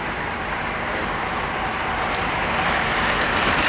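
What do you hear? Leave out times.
Road noise of passing motor vehicles.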